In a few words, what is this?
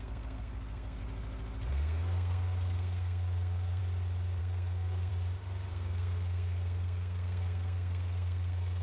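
engine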